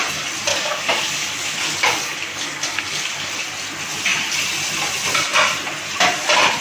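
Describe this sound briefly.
Rolling pin rolling a ball of momo dough out thin on a stone countertop, with scattered light knocks and taps of the pin against the counter over a faint steady hiss.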